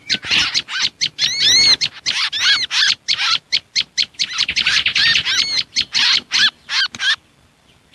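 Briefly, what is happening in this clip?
Bird-lure recording of agitated small-songbird calls, prenjak lumut mixed with mangrove whistler and olive-backed sunbird.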